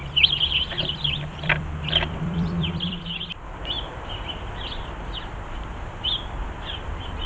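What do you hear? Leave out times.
Garden birds chirping busily.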